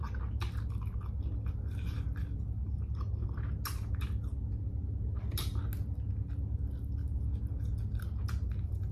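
Close-miked chewing and wet mouth sounds of someone eating shrimp: scattered soft clicks and smacks, with two sharper clicks about three and a half and five seconds in, over a steady low hum.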